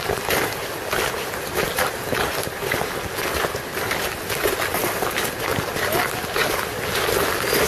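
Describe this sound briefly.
Footsteps of someone walking along a wet, partly snow-covered track, a series of short, sharp steps at an uneven walking pace.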